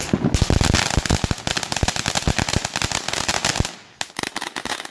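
Ground fountain firework spraying sparks: a hiss packed with rapid sharp pops, which thins to scattered pops a little under four seconds in and then dies away.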